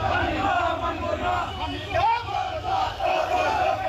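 A large crowd of marching protesters shouting slogans, many men's voices at once without a break.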